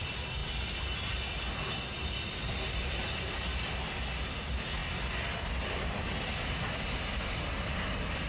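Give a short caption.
Freight train of open wagons and tank cars behind a VL8m electric locomotive rolling past.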